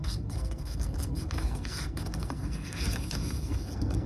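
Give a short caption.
A sheet of origami paper being folded and creased by hand: continuous faint rustling and crinkling, broken by many small sharp crackles and clicks as the folds are pressed and the paper is turned.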